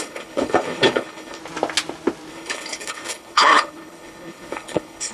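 Spirit box (radio-sweep ghost-hunting app) running: a steady buzz under a run of choppy clicks and snippets of static, with one louder burst about three and a half seconds in.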